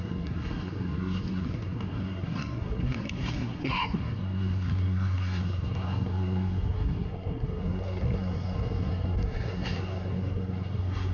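A steady mechanical hum from an engine or motor: a low drone with a few even overtones, growing louder about four seconds in. About three and a half seconds in there is a sharp click with a brief wavering whine.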